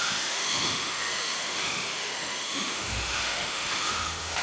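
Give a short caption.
Several Kyosho Mini-Z RWD cars racing together, their small electric motors whining and rising and falling in pitch as they speed up and slow down through the corners.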